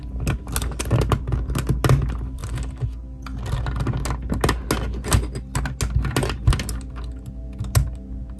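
Clear plastic crystal-puzzle pieces clicking and tapping against each other as fingers press and seat them on the model. An irregular run of small sharp clicks, thinning out near the end.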